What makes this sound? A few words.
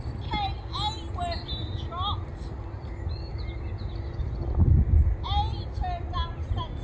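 bird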